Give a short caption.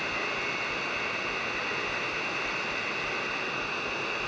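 Hot air rework station blowing steadily, a constant hiss with a high whine, heating the board to reflow leaded solder under a replacement charge-controller chip.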